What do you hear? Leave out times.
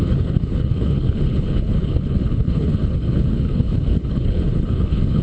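Wind rushing steadily over the microphone of a camera mounted on a hang glider in flight: a loud, dull buffeting of airflow that stays even throughout.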